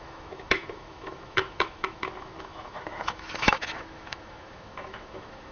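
Scattered light clicks and taps of small plastic toy figurines being moved on a table, with the loudest clatter a little before three and a half seconds in, over a steady hiss.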